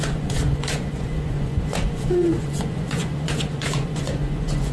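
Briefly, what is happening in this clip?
A deck of tarot cards being shuffled by hand: soft, irregular card clicks and slides, over a steady low hum.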